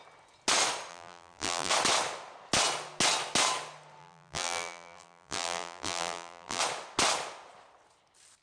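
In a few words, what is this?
pistol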